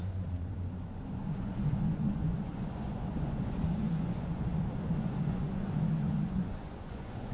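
Multiple outboard engines on a powerboat running hard through breaking inlet waves, over a steady rush of spray, surf and wind. Near the end the engine note drops away, leaving the wash of water and wind.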